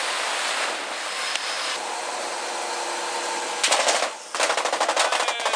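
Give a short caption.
Steady rush of wind and sea water around a fishing boat under way.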